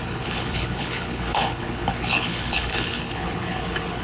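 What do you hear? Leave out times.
A small metal spoon scraping and clicking against a miniature stainless steel pan while onion and garlic sauté in it, with a faint sizzle underneath.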